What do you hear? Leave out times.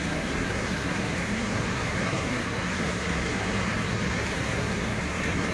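Car cabin noise while driving: a steady low engine hum over tyre and road noise.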